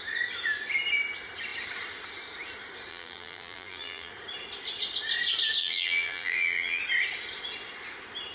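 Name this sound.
bird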